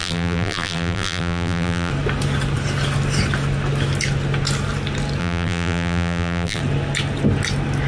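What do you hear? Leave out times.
Eating rice by hand from a stainless-steel plate: fingers scraping and tapping on the metal in scattered sharp clicks, with wet chewing, over a steady low hum.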